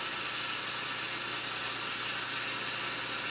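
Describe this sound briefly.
Dental treatment equipment running during a laser root canal.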